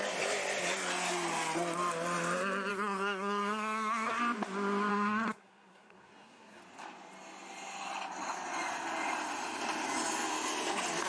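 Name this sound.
rally car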